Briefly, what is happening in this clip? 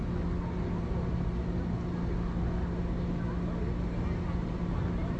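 Outdoor crowd ambience: many people talking indistinctly at once, over a steady low hum.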